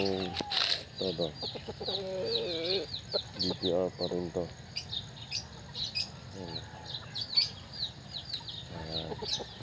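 Chickens clucking in short bursts, over steady rapid high-pitched chirping from small birds.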